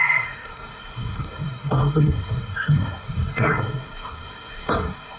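Typing on a computer keyboard: a handful of faint, separate key clicks at irregular intervals.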